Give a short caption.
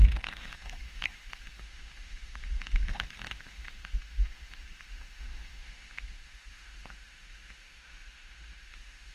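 Waterfall water splashing onto the camera: a steady hiss full of sharp droplet taps and crackles.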